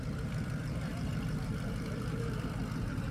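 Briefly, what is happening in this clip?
A car engine idling steadily with a low, even rumble.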